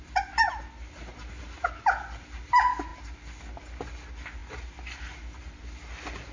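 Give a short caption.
Two-and-a-half-week-old Doberman puppies whimpering.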